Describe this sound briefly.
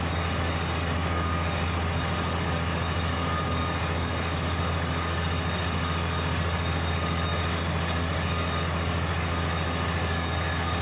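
Scania G 82 M aerial ladder truck's diesel engine running steadily, with a thin whine above it while the ladder's hydraulics work.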